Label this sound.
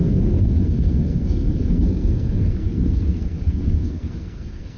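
thunder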